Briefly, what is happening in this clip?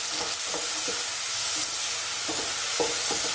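Tomato pieces frying with onions and garlic in hot oil, sizzling steadily, as the pan is stirred with scattered scrapes and knocks of the utensil.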